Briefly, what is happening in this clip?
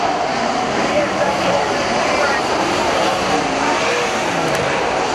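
A pack of sprint cars racing on a dirt oval, their V8 engines revving up and down in many overlapping, gliding pitches without a break.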